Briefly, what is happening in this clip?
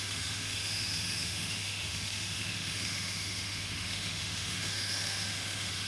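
Heiniger Opal electric dog clipper running with a steady hum as its blade shaves through a dog's coat.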